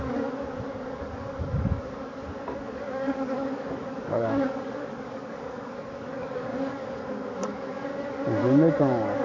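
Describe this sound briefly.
Honeybees buzzing steadily over an open, crowded hive, broken by sharp clicks and knocks as the wooden frames are worked with a metal frame grip.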